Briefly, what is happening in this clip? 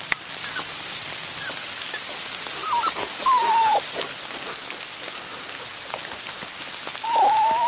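Steady rain hissing on the forest's leaves.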